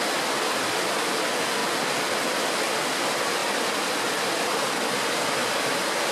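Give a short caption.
Shallow mountain stream rushing steadily over a stony bed, a constant even hiss of running water.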